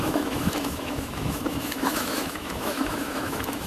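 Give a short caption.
Mountain bike rolling over a rough dirt track.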